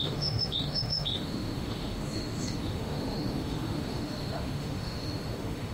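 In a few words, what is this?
room ambience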